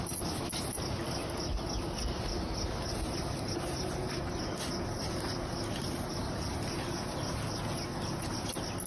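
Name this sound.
outdoor ambience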